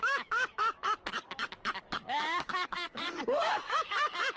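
Two men laughing hard together, a fast run of loud 'ha-ha' peals at about five a second, rising and falling in pitch.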